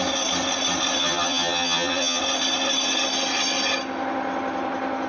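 Milling machine slitting saw cutting aluminium plate at about 165 RPM: a loud, steady cutting noise with a faint pulse about three times a second. The cutting noise stops sharply about four seconds in, and near the end the machine's hum falls in pitch as the spindle slows.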